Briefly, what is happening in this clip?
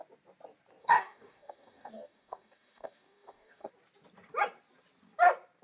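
Hens clucking softly.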